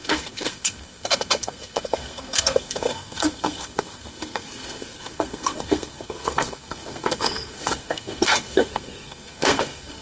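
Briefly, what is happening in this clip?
Hands handling a plastic cordless-drill battery pack and small parts: scattered clicks, taps and scrapes of plastic.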